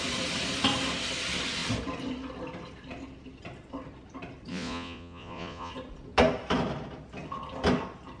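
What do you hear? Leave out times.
Kitchen tap running steadily into a stainless steel sink while a bowl is washed, with a few light clinks.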